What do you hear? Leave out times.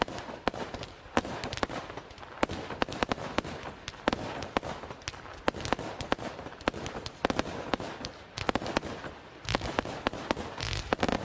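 Aerial fireworks display.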